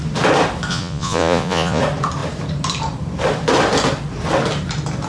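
Irregular short, soft noisy sounds, about one a second: people eating extreme sour hard candies, with mouth noises and the candies being handled.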